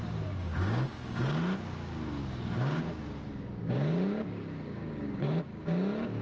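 Tuned Mercedes 190D with a swapped 3.0 24-valve diesel and a big HX35 turbo, revved repeatedly at a standstill, about once a second: each rev climbs quickly and drops straight back, with a short blast of exhaust at the top.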